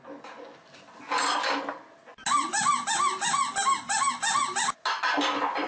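Rhythmic squeaking from a plastic ride-on toy car as a toddler rocks it, about four squeaks a second for a couple of seconds, cutting off abruptly. It is framed by light clinking and rustling of metal grill-stand parts being handled.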